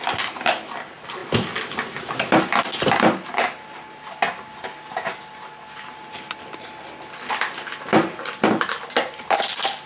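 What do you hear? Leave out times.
A dog eating dry kibble from a stainless steel bowl: irregular crunching and clicks of teeth and food against the metal. The bowl clatters louder now and then.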